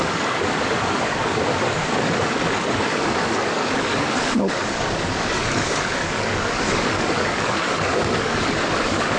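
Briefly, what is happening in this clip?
Small forest creek running over rocks into a pool, a steady rush of water.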